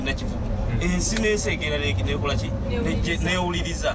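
People talking inside a moving minibus taxi, over the steady low rumble of its engine and road noise.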